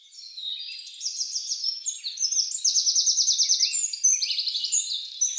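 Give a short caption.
Many songbirds chirping and trilling together in a dense, high-pitched chorus.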